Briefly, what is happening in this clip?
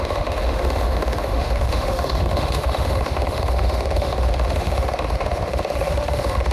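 Steady rumble and hum of travelling fast along an asphalt path, with wind buffeting the microphone.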